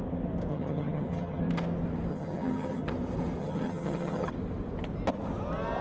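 Skateboard wheels rolling over stone pavement, a steady rolling noise broken by a few light clicks and one sharp clack of the board about five seconds in. Shouts of onlookers start near the end.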